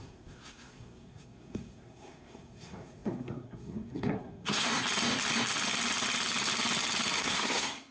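Cordless Milwaukee M18 Fuel impact wrench hammering on a mower blade bolt in a rapid, steady rattle for about three seconds, starting suddenly past the middle. The bolt does not break loose at this setting, so the impact has to be turned up. Light clunks of the tool being positioned come before.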